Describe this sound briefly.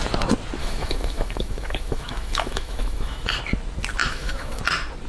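A person eating soft strawberry-cream cake from a spoon close to the microphone: wet smacking and chewing, broken by a string of sharp clicks.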